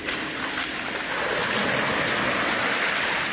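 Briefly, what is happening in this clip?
Sea waves breaking and washing up a shingle beach.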